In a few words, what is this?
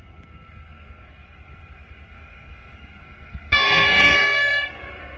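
train horn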